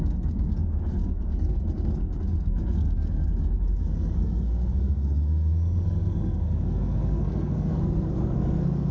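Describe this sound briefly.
BT-13 Valiant's Pratt & Whitney R-985 nine-cylinder radial engine running steadily.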